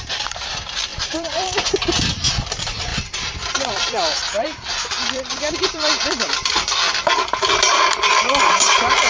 The Trampolin. Brandenburg, Kloster Lehnin
The trampolin, the pheromone slingshot.
Kloster Lehnin, Germany, 20 June 2010